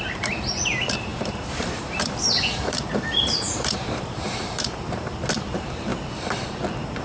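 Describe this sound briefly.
Scattered small clicks and taps of hands handling a plug, wires and a screwdriver on a metal console, with birds chirping repeatedly in the background.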